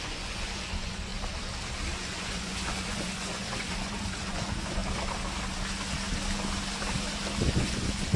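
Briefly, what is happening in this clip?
Maruti Suzuki Alto rolling slowly through shallow muddy floodwater: tyres sloshing and splashing over a steady engine hum.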